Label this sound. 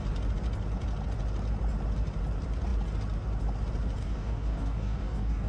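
truck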